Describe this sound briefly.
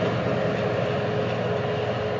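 John Deere 9630T tracked tractor's 530 hp diesel engine running steadily under load while pulling a 35-foot high-performance disk through the field, growing gradually fainter as the tractor moves away.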